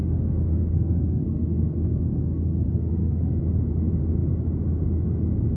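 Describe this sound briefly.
Steady jet-engine and airflow noise heard inside an airliner cabin.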